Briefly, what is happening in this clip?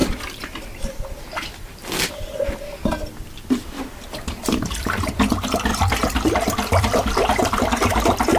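Rabbits eating dry grain from a tray and shifting about on straw.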